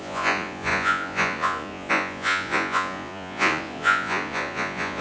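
Table tennis rally: a plastic ball clicking off paddles and the Butterfly Personal Rollaway table, about three sharp clicks a second, some with a short ring.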